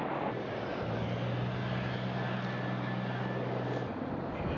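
Military helicopter running close by: a steady low engine hum over a rushing rotor and wind noise.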